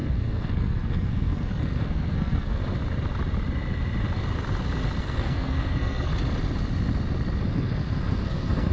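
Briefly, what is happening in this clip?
Dual-sport motorcycle engine running steadily while riding, under heavy wind rumble on the microphone.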